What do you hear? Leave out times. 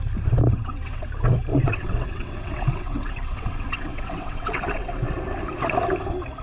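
Water sloshing and gurgling with scattered clicks and knocks over a low rumble, as heard through a camera in or at the water.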